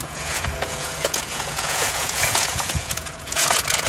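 Clear plastic packaging rustling and crinkling as it is handled, with irregular crackles that grow denser near the end.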